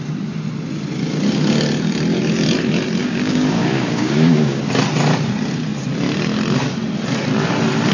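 Dirt bike engines revving up and down as the off-road motorcycles ride the course. The pitch rises and falls with the throttle, with a clear rise and fall about four and a half seconds in.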